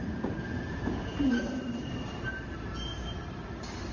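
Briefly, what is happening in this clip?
MBTA Green Line Type 7 light-rail train pulling into a station and slowing to a stop, its wheels squealing in thin high tones over a steady low rumble.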